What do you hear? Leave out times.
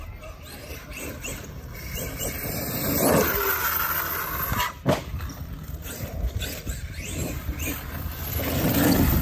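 Arrma Kraton EXB electric RC monster truck driving over grass, its brushless motor whining up and down with the throttle. Several sharp knocks come from landings and bumps.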